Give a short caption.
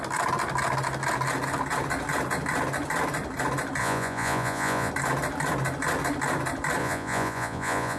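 Treadle sewing machine stitching: a rapid, even clatter of the needle and works over a low steady hum.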